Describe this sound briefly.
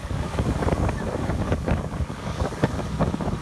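Outboard motor running steadily at speed while towing an inflatable tube, with heavy wind buffeting the microphone.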